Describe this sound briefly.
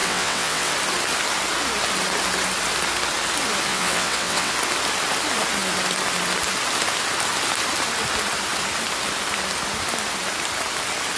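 Steady rain falling on a surface: an even hiss with scattered drop ticks.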